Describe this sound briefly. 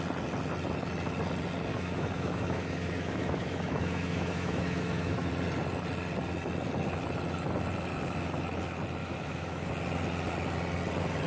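Motorboat engine running steadily as the boat travels, a constant low drone mixed with the rush of water and wind.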